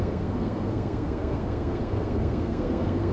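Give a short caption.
Car engine idling steadily as it warms up on a cold night, heard from outside the car.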